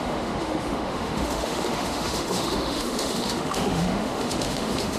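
Stream water running steadily, with small splashes and ticks as a small hooked trout is drawn across the surface toward the bank.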